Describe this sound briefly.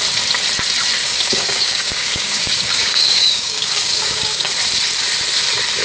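Food sizzling in a hot pan.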